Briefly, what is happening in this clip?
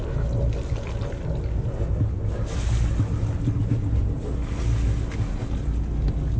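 Wind buffeting the camera microphone: a loud, uneven low rumble with a hiss over it.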